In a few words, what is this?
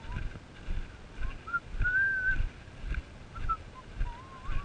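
footsteps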